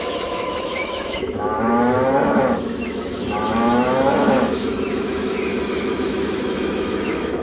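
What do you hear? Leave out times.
Cattle mooing.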